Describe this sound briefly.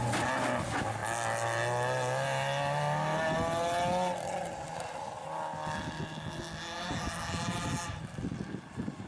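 A rally car running flat out on a wet stage.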